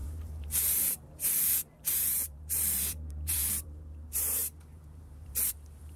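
Aerosol can of clear lacquer spraying in short bursts, about eight in a row, each hiss lasting under half a second.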